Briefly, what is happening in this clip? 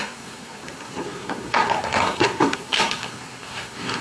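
Small, sharp plastic clicks and taps as an H0-scale model passenger coach is set on the track and pushed up against the model locomotive's couplers.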